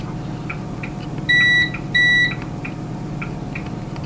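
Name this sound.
multimeter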